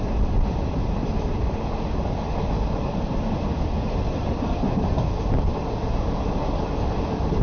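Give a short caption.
Poorna Express passenger coach running at speed, heard from beside the coach side: a steady rumble of wheels on rail with clickety-clack over the rail joints.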